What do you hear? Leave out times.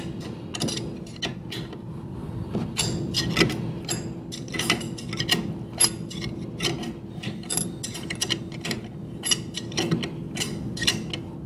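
A hand wrench tightening the mounting-bracket bolts of a ball valve.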